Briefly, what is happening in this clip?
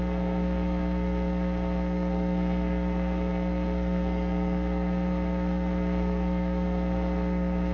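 Steady electrical mains hum, a buzz made of many evenly spaced overtones that holds unchanged.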